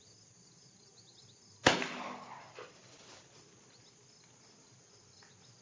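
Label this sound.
shotgun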